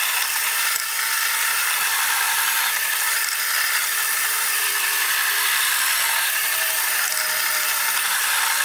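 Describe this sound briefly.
Electric vegetable shredder running steadily as it grates beetroot.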